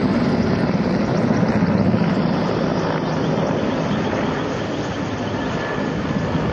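Firefighting helicopter's rotor and engine, a loud, steady rushing drone that eases slightly over the seconds.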